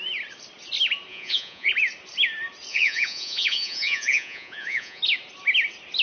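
Songbirds singing together: quick whistled notes and chirps, many sliding up and down in pitch, with a fast trill running over them at times. The sound cuts off abruptly at the end.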